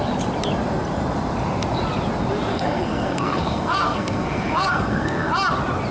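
A crow cawing three times, about a second apart, starting past the middle, over a faint steady hiss.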